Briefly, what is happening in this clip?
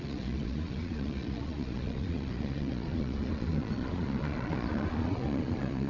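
Passenger train's heritage coaches rolling past close by, a steady rumble of steel wheels on the rails.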